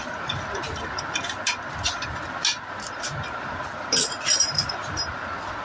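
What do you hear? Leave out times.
Metal clinks and taps of a 10 mm tube spanner on the small bolt of an L28 diesel engine's lever-set bracket as it is tightened, about half a dozen sharp clicks spread out over a steady faint hum.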